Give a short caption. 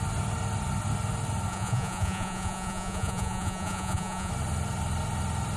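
The engine of a shed-delivery truck and trailer runs steadily under a faint steady whine while the remote-controlled trailer slides a shed off its deck.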